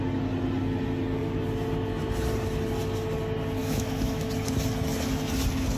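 Steady machine hum with several held tones underneath it. From about four seconds in there is light rustling as a cloth bag is pulled open.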